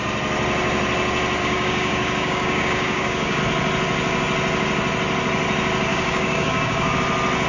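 Caterpillar D8T dozer's diesel engine running steadily, heard from inside the cab, with the transmission in reverse.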